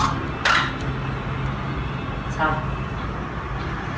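The plastic screw cap of a Bosch dishwasher's salt reservoir being closed by hand in the bottom of the tub: a brief scrape about two-thirds of a second in, then a faint click. A steady low hum runs underneath.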